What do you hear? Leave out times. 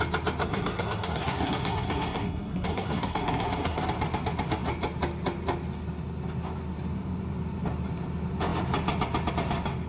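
Tata Hitachi crawler excavator's diesel engine running under load while its hydraulic rock breaker hammers a rock face. The breaker fires rapid, evenly spaced blows in several bouts separated by short pauses.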